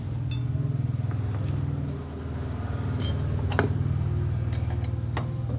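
Light metallic clinks and taps of a screwdriver against a scooter's front disc brake caliper: a few scattered strikes, the loudest about three and a half seconds in, over a steady low hum.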